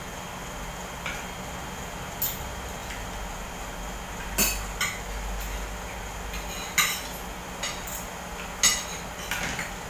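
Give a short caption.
Spoons and forks clinking against plates as people eat.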